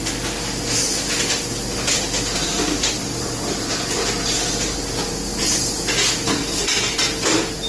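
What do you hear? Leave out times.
Steelco VS6/2 steam sterilizer running mid-cycle: a steady mechanical hum and hiss with scattered clicks and knocks.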